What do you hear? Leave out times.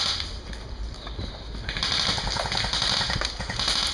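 Airsoft guns firing rapid full-auto bursts.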